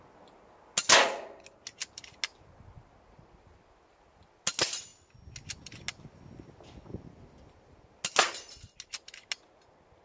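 Three shots from an FX Crown MkII Compact .177 PCP air rifle, about three and a half seconds apart, each report followed by a short run of light clicks. The first shot, about half a second in, is the loudest.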